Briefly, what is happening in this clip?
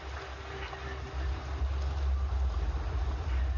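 Heavy rain hissing against a window.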